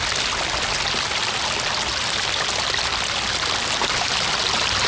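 Steady rushing outdoor background noise: an even hiss with no distinct events, rising slightly in level near the end.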